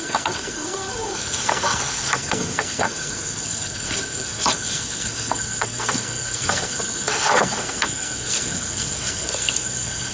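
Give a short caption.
Bamboo poles and slats knocking and clacking as they are set and pressed onto a bamboo table frame.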